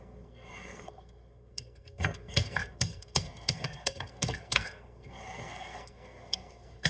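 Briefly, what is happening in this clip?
Handheld vegetable peeler scraping the skin off a ginger root in quick, irregular clicking strokes.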